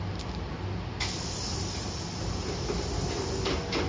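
Hankyu train's pneumatic double sliding doors closing: compressed air hisses loudly from about a second in as the door engines drive the leaves shut, ending in a few knocks and a clunk as the doors meet. The train's steady low hum runs underneath.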